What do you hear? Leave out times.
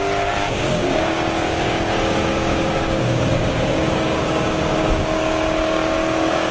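Holden VH Commodore race car engine heard from inside the cabin at full racing pace, its pitch climbing hard under acceleration and dropping sharply at gear changes and braking several times.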